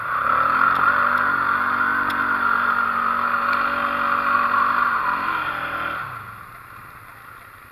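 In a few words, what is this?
ATV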